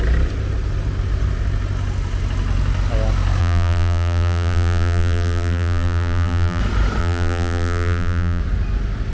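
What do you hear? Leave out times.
Diesel engines of vintage tractors running as a line of them drives past one after another, a steady low engine note that carries on without a break.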